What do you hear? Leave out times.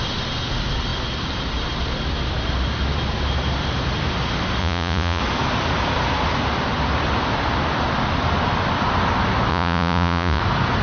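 Steady city street traffic noise.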